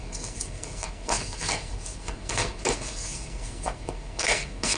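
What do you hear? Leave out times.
Tarot cards being shuffled and handled by hand, with a card drawn and laid on the spread.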